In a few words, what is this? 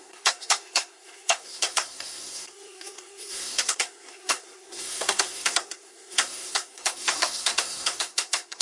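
hammer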